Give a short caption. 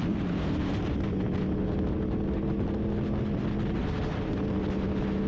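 Sport bike engine running under steady throttle at cruising speed.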